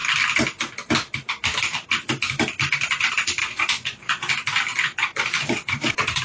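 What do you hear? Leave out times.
Typing on a Tom680 (TM680) mechanical keyboard fitted with unlubricated Akko CS Lavender Purple tactile switches and PBT double-shot keycaps: a quick, steady clatter of keystrokes.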